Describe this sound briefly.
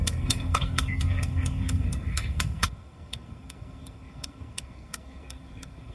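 Kitchen knife blade tapping and cracking against a snail's shell as it is chipped open.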